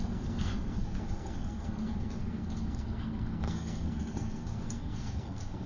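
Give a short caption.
Mercedes-Benz Citaro city bus under way, heard from inside the cabin: a steady engine drone whose pitch shifts a little, with scattered light clicks and rattles.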